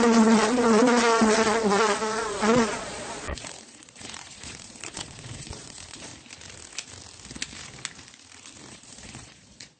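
A bee buzzing in flight: a pitched hum that wavers up and down, cutting off abruptly about three and a half seconds in. After it, only faint scattered ticks and rustles.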